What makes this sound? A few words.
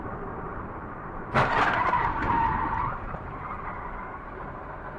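car crash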